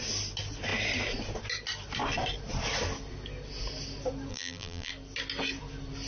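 Metal spoon clinking and scraping against a plastic mixing bowl as sour cream is spooned into batter: a scatter of light, irregular clicks.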